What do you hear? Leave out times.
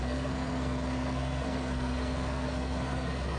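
CAT tracked hydraulic excavator's diesel engine running steadily under load, its note dipping and rising as the hydraulics swing the boom and bucket. A few sharp knocks come from the working bucket.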